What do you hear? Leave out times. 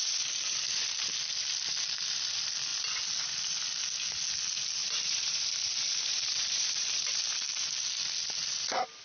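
Food sizzling steadily in hot fat as it cooks.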